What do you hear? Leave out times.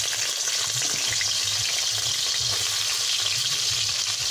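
Rohu fish pieces sizzling steadily in hot oil in a metal kadai.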